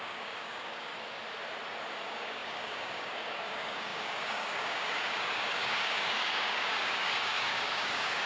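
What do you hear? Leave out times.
Freight train hauled by two SNCF BB 67400-class diesel locomotives approaching, its noise growing steadily louder as it nears.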